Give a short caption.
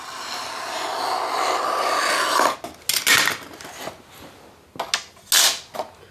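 Utility knife scoring and cutting through a sheet of Formica laminate along a metal square: a run of short, repeated scraping strokes. The hard mica top is cut first and the backing goes easily.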